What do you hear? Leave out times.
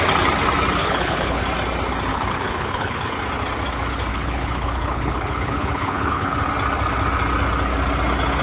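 2005 Freightliner Columbia 120's diesel engine idling steadily, heard with the hood open.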